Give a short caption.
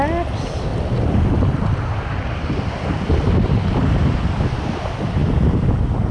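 Surf breaking on a sandy beach, under heavy wind rumble on the microphone that swells and fades with the gusts.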